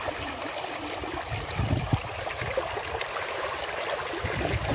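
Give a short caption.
Shallow muddy water splashing and rushing steadily around hands, legs and a bamboo pole as fish are gathered from a bamboo-and-net trap.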